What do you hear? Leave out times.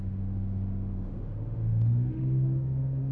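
Vehicle engine heard from inside the cab while driving.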